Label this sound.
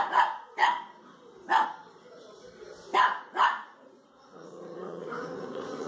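dog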